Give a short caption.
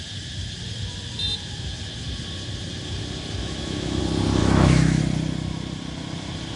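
Steady night chorus of cicadas shrilling.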